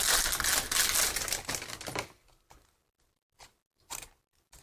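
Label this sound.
card pack wrapper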